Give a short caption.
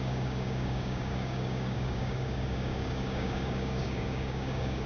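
Cessna 172R's four-cylinder Lycoming engine and propeller running steadily in flight, a constant drone heard from inside the cockpit.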